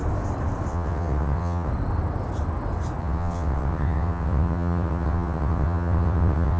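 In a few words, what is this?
outdoor ambience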